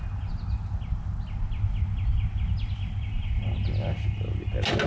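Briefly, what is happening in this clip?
Scattered metallic knocks and clicks of hand tools working on a log skidder's diesel fuel line.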